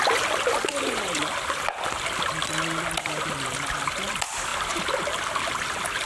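Cleaver chopping through a softshell turtle on a wooden chopping block: four sharp chops about a second apart, then a pause. Over the steady trickle of a shallow stream.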